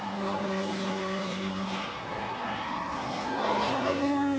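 Rally car engine revving hard as it accelerates away up the stage, rising in pitch through the gears. There is a gear change about two seconds in and another just before the end.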